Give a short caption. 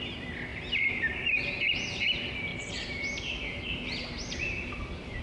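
Small birds chirping.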